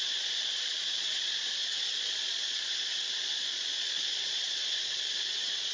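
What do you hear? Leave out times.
A steady, fairly loud chorus of insects.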